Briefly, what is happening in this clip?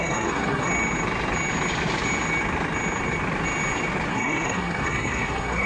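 Heavy truck tractor unit hauling a lowbed trailer of crane parts.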